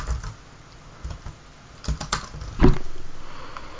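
Computer keyboard typing: a few scattered keystrokes, then one much louder thump about three seconds in.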